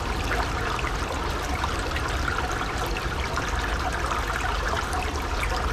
water flowing from a culvert ... SASS ... background noise ... dog walkers etc ...
England, UK, July 2019